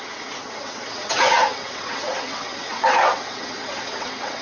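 Cold water sloshing twice in a stainless bowl of blanched long beans, two short swishes over a steady background hiss.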